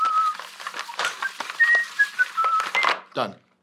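A man whistling a short, wavering tune while hand-cranking a plastic extension cord reel, the cord winding in with a rapid run of clicks and rattles.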